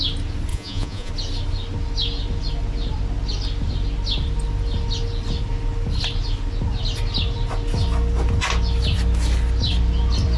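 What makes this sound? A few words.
bird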